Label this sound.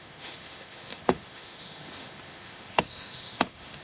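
wood chopping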